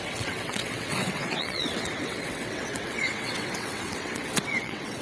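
A bird giving a few short, high chirps, one arched and three brief falling notes spread over the seconds, over a steady outdoor hiss; a single sharp click comes about four and a half seconds in.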